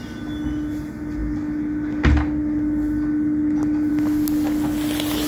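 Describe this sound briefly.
Aerial tramway machinery giving a steady, even hum as the cabin moves slowly through the station.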